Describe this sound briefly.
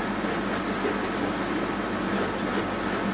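Steady background hum of room noise, with no distinct events.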